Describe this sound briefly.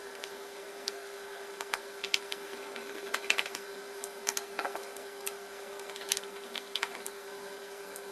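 Small scattered clicks and taps of a screwdriver and tiny screws being worked out of the plastic underside of an HP laptop, coming in short clusters over a faint steady hum.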